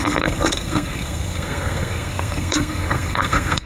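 Handling noise from a compact camera being worked to zoom in: irregular small clicks and brief rustles. A sharp click comes just before the end, after which the sound briefly drops out.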